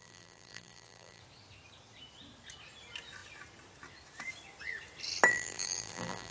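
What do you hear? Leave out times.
Birds chirping in quiet outdoor surroundings.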